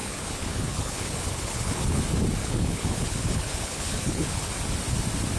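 Tall waterfall pouring into a rocky plunge pool: a loud, steady rush of falling water, with irregular gusts of wind buffeting the microphone.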